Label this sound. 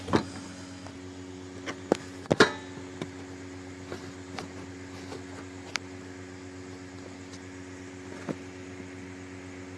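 handling noise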